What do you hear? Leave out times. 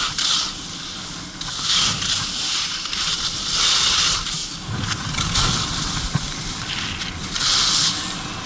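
Skis running and turning on hard-packed, scraped snow: the edges scrape and hiss.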